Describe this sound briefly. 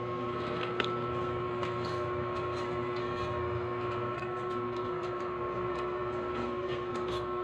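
A steady hum of several held tones, with scattered light crinkles and crunches from a foil snack bag being picked through and cheese-ring snacks being eaten.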